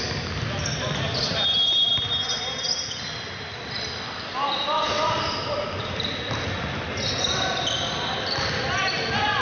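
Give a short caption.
Live basketball game in a reverberant gymnasium: the ball bouncing on the hardwood floor and players calling out to each other, with a couple of brief high squeaks.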